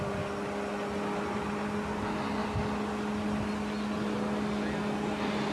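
Quarter-scale SIG Piper Cub RC plane in flight, its electric outrunner motor (Turnigy Rotomotor 1.60) and 20x6 propeller giving a steady, even drone. Two brief low thumps come near the start and about three seconds in.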